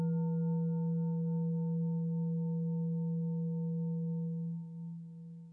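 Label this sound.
bell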